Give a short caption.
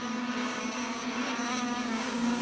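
Radio-controlled racing boats running flat out on open water: a steady, buzzing engine note that rises and falls slightly in pitch as they race.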